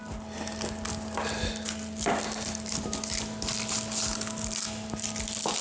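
Crisp baked puff-pastry crust crunching and crackling as a pizza wheel cutter is pressed and rolled through a tomato tart, in irregular crunches throughout, over a steady faint hum.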